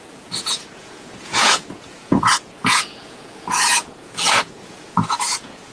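Paint marker drawing and dabbing on a painted wooden door hanger: about eight short, faint, scratchy strokes, irregularly spaced.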